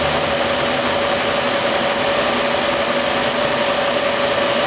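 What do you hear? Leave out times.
Laser engraver running while raster-engraving, its head shuttling rapidly back and forth on the gantry: steady machine noise with one constant tone.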